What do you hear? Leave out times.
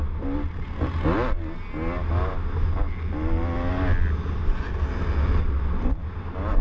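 Racing quad (ATV) engine revving up and down over and over as it is ridden hard along a rough dirt track, over a heavy, constant low rumble of the jolting ride on the bike-mounted camera.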